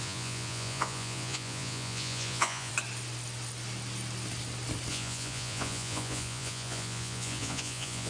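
Chopped onion frying gently in oil in a wok: a low sizzle with a few sharp pops, over a steady low hum. A wooden spatula starts stirring near the end, and the sound cuts off suddenly just before the end.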